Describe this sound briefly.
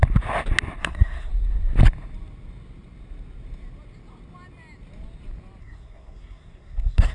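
Water splashing and rushing against a waterproof camera in short loud bursts.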